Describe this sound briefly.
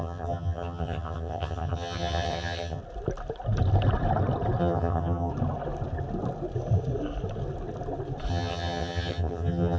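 A scuba diver breathing through a regulator underwater.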